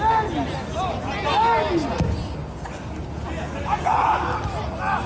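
Scattered shouts and calls of players and a few spectators carrying across a sparsely filled football ground, with one sharp knock a little over two seconds in.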